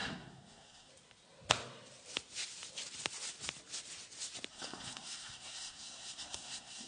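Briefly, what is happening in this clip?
Hands-on massage.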